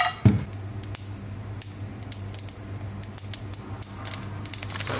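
Whole spices (cinnamon, star anise, cloves, coriander seed) toasting in a dry frying pan: scattered light crackles and ticks over a steady low hum.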